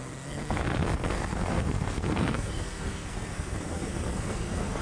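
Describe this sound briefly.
Quadcopter's motors and propellers humming steadily, recorded by the camera on board, with wind rushing and buffeting the microphone in gusts.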